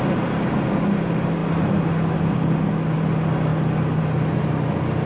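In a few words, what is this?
car engine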